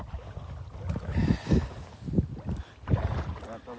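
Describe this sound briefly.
A hooked Prussian carp (ciortan) splashing at the surface and being scooped into a landing net, with irregular splashes and water sloshing.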